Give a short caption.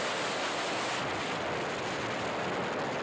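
Steady wind rushing over the microphone of a moving motorcycle, an even hiss with no break.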